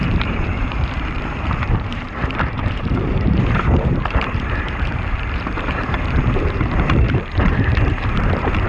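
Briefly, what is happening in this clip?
Mountain bike descending a rain-soaked, muddy gravel trail: tyres hissing and splashing through mud and running water, the bike rattling and knocking over bumps, with wind noise on the microphone.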